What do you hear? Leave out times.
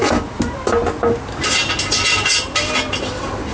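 Hand-made sheet-metal motorcycle battery box being pushed and worked into place over a plastic battery mount, clanking and rattling with short metallic knocks and brief rings.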